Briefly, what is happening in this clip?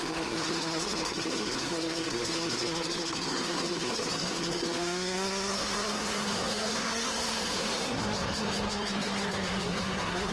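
A Yamaha Banshee ATV's two-stroke twin-cylinder engine running under way.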